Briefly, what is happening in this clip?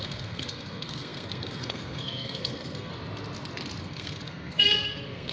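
Light rain pattering steadily on wet roofs and pavement.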